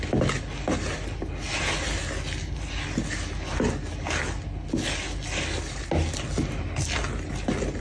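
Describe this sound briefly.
A utensil stirring poppy seeds into thick cake batter by hand in a mixing bowl, with scraping and irregular knocks against the bowl.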